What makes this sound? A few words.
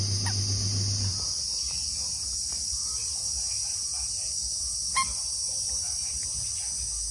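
dog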